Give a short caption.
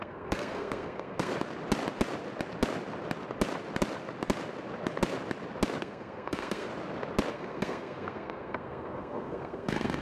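Aerial fireworks bursting overhead.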